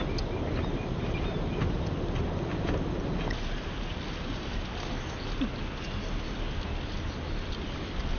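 An insect drones steadily with one thin, high-pitched tone, over a low outdoor background hiss.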